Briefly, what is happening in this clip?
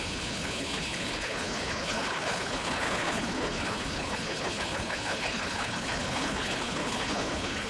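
Empty coal train rolling past: the steady noise of steel wheels running on the rails as the empty coal cars go by.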